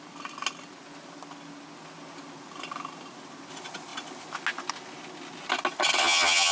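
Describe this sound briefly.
Hand tools working on a tiller's painted sheet-metal engine cover: a pointed metal tool scraping and picking at dirt, with clicks and knocks of metal on the wooden bench.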